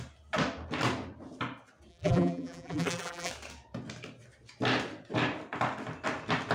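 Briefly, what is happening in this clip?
A deck of tarot cards being shuffled by hand: irregular short riffling and snapping bursts of the cards.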